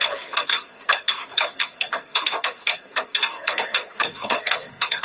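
Mechanical pendulum wall clock ticking faintly and evenly, the escapement of an Ergo coil-gong wall clock beating as its pendulum swings.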